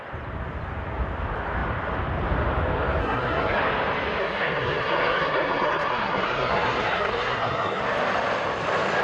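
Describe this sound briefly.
Jet engines of an Airbus A330 airliner passing low on final approach to land: a broad, loud jet roar with a faint high whine.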